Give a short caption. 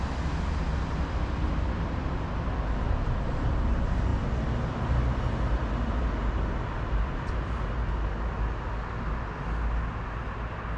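Street traffic noise.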